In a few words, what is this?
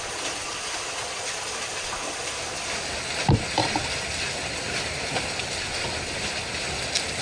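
metal hook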